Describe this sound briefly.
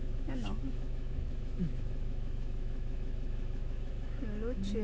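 Car engine running with a steady low hum, heard from inside the cabin.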